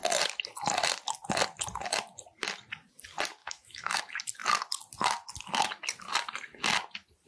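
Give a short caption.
Close-miked chewing of raw Styela plicata (water sea squirt): a continuous run of quick, sharp, clicking bites and chews, pausing only briefly between mouthfuls.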